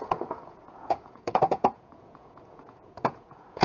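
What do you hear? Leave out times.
Paintball markers firing: sharp pops, some single and some in quick strings of several, scattered irregularly.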